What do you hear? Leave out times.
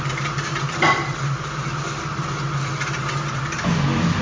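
Commercial kitchen background noise.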